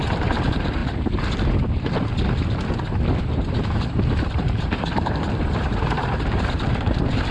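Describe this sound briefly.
Wind rushing over the microphone of a mountain bike's camera while riding a rough track, with frequent small knocks and rattles from the bike.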